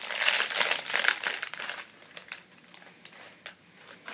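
A small plastic snack bag of baked crisps being pulled open and crinkled in the hands, busiest in the first two seconds, then a few quieter rustles and crackles.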